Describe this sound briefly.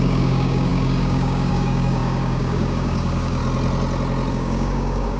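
Diesel engine of a JCB 3DX backhoe loader revving up and down as the loader bucket digs into sand and lifts.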